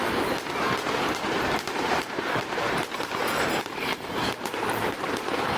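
A rapid barrage of aerial fireworks bursting in quick succession: a dense, unbroken run of many overlapping bangs and crackles.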